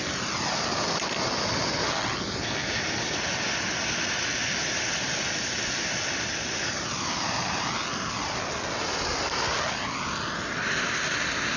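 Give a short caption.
Handheld propane torch burning with a steady hiss as its flame is held on a pile of powdered fuel mixture, the tone swelling and dipping as the torch moves.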